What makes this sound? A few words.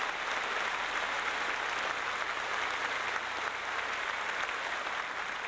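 crowd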